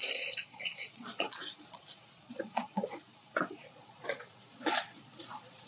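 Long-tailed macaques at close range making short, irregular sounds: sharp clicks and brief hissy bursts with quiet gaps between them.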